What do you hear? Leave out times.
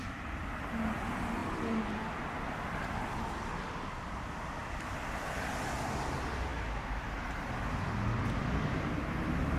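Road traffic passing on a city street.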